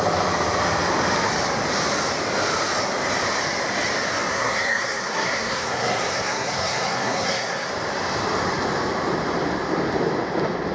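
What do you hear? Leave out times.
LNER Class 800 Azuma high-speed train passing through at speed.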